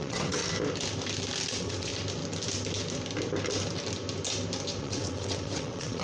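Kitchen scissors snipping through a plastic food packet, the bag crinkling in short bursts, over a steady low hum.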